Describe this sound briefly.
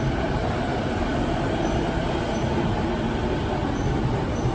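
Chuo Line Rapid E233-series electric train running along the platform, a steady rumble of wheels and motors with a few brief faint high squeaks.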